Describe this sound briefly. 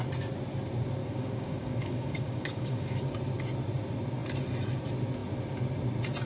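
Tuna being scraped out of a small tin into a salad bowl.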